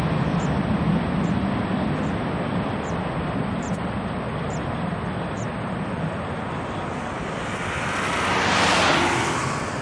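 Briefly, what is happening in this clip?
Boeing 727's three rear-mounted Pratt & Whitney JT8D jet engines at take-off power: a steady low rumble that slowly fades as the airliner rolls away down the runway.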